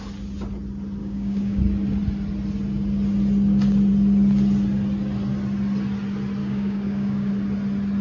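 A steady low mechanical hum, like a fan or ventilation unit, over a faint rushing noise; it swells a little in the middle.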